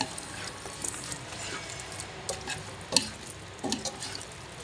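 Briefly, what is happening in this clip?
Shrimp and squid sautéing in a pan, stirred with a metal ladle.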